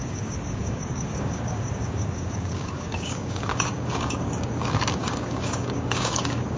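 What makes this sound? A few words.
brush and dustpan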